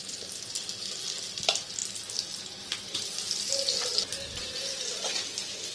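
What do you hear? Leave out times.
Batter-coated cauliflower (gobi 65) deep-frying in hot oil in a kadai, a steady sizzle.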